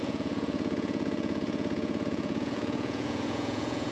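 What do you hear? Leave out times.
Motorcycle engine running under way with a steady rushing noise.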